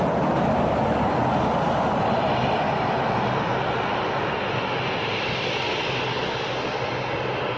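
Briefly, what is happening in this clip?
Jet engines of a UPS Airbus A300-600 freighter, General Electric CF6-80C2 turbofans, running steadily as the aircraft taxis and turns to line up on the runway.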